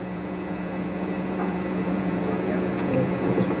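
A steady low hum under faint, indistinct voices from the press room audience, the murmur growing a little louder toward the end.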